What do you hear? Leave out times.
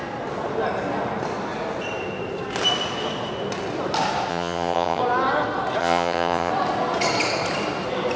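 Badminton doubles rally: sharp cracks of racket strings hitting the shuttlecock and short high squeaks of shoes on the court mat, echoing in a large hall, over indistinct background voices.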